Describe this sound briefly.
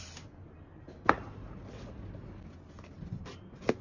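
Plastic shrink-wrap being torn and peeled off a phone box, crinkling and crackling, with short clicks of handling. A few dull knocks of the cardboard box against the tabletop.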